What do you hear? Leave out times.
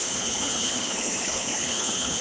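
Gas hissing steadily from a long-nozzle butane utility lighter held burning, with a faint wavering whistle that comes and goes.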